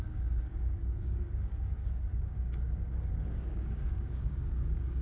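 Steady low rumble of a car in motion, engine and road noise with no distinct events.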